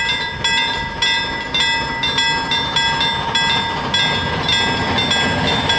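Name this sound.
crossing bell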